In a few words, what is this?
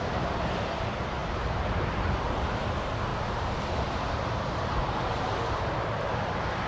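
turboprop aircraft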